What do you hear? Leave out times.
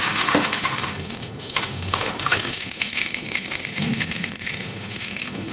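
Crisp fried papri (flour wafers) being crushed by hand and crumbled over chana chaat: a dense run of dry crackling and crunching.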